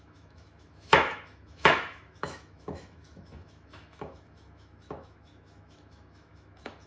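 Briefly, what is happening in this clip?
Chef's knife chopping carrots on a wooden cutting board.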